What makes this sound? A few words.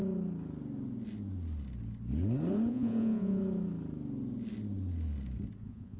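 car exhaust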